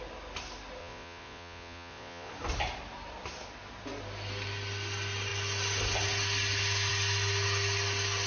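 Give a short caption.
Benchtop terminal crimping machine fitting EU plug pins to power-cable wires.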